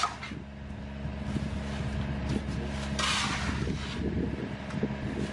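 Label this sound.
broom and shovel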